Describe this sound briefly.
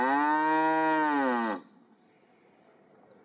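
Cow mooing.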